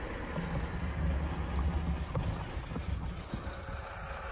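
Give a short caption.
Diesel truck engine idling with a steady, wavering low rumble, with a few scattered light knocks over it.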